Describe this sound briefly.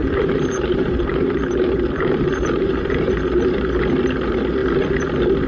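Steady rumble and hiss of a road bike climbing slowly on tarmac, with tyre, drivetrain and wind noise picked up by the bike-mounted action camera's microphone. There are faint ticks scattered throughout.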